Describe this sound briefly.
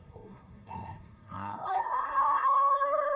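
Basenji yodeling.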